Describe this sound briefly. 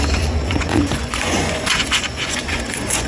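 Knife cutting into the thick skin of a dead iguana's tail on a plastic board: scattered sharp clicks and short scrapes of the blade and gloved hands handling the carcass.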